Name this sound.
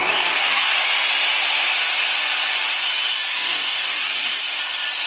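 circular saw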